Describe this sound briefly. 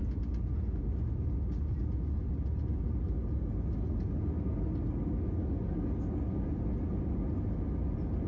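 Airbus A320neo landing rollout heard from the cabin just after touchdown, with the ground spoilers deployed: a loud, steady, deep rumble of engines and airflow as the aircraft decelerates on the runway. Faint tones drift slowly lower through it.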